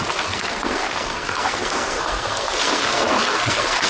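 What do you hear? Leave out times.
Rushing water of a shallow river rapid around a kayak drifting through it, with irregular splashes and slaps of the chop against the hull.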